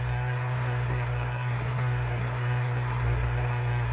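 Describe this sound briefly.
Honda CBR650R's 649 cc inline-four idling steadily while warming up after a start, heard at its underslung exhaust.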